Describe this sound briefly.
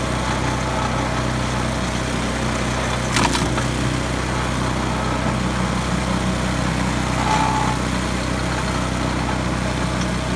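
Small engine running steadily, driving a flywheel-type pitman-arm log splitter.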